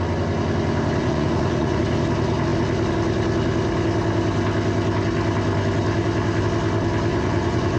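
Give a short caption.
Ford Mustang GT's 5.0-litre V8 starting and idling through an X-pipe with the resonators and mufflers deleted but the catalytic converters kept: a short crank.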